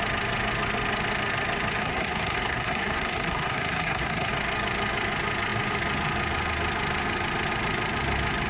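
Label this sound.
car engine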